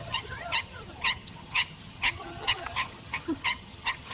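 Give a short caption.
Eurasian coots fighting on the water.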